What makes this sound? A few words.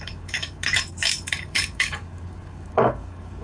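spoon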